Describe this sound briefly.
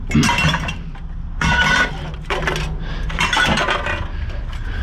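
Hands rummaging through scrap and trash in a dumpster: a run of irregular clinks, clatters and knocks as pieces of metal, glass and plastic are shifted and knocked together, some strikes ringing briefly.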